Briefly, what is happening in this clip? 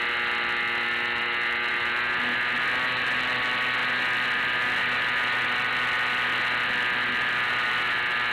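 HobbyZone Champ RC plane's small electric motor and propeller running with a steady, loud buzz, heard up close through the onboard keychain camera, the pitch shifting only slightly with throttle.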